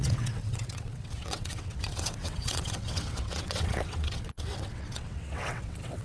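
Dry brush crackling and scraping, with scattered sharp clicks, over a low steady rumble.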